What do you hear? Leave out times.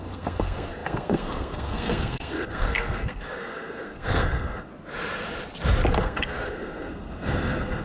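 Outdoor wind noise on a handheld camera's microphone, with a hiker moving over a rocky, overgrown trail.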